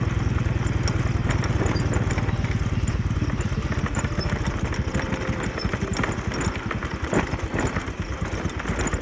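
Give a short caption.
Motorcycle engine running steadily while riding slowly along a rough gravel dirt road, with frequent small knocks and rattles from the bumpy surface.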